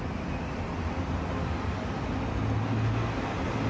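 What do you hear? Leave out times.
Distant city street traffic heard from several floors up.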